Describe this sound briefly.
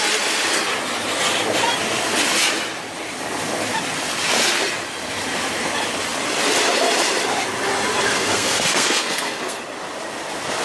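Wheels of a double-stack container train rolling past on the rail at close range.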